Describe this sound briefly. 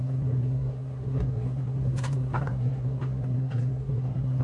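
Steady drone of a vehicle's engine and road noise heard from inside the cabin while driving.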